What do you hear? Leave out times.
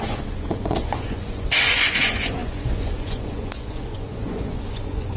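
Small plastic LEGO Technic parts clicking and clinking as hands fit pieces onto axles and handle a gear assembly, with three short louder rustling scrapes of plastic parts.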